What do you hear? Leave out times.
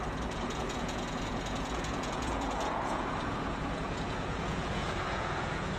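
Engine and road noise inside a moving bus, rushing and swelling gently.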